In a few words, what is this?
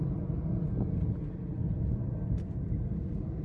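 car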